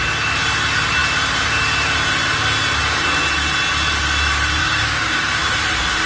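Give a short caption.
Cordless drill running steadily under load with a constant whine, driving the motorcycle loading ramp's tilt mechanism as the ramp lowers.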